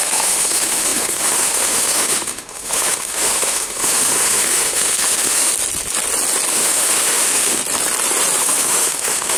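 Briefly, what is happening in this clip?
Bubble wrap and clear plastic packaging crinkling and rustling as it is unwrapped by hand, in several stretches broken by short pauses.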